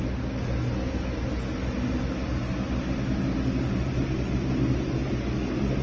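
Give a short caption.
Steady low hum with a faint even hiss running without change, the sound of a machine or appliance in the room.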